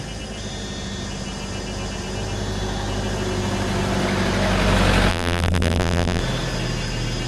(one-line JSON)
{"title": "Lane TaoMi, Puli Township - Cicadas cry", "date": "2015-06-10 18:50:00", "description": "Cicadas cry, Dogs barking\nZoom H2n MS+XY", "latitude": "23.94", "longitude": "120.93", "altitude": "471", "timezone": "Asia/Taipei"}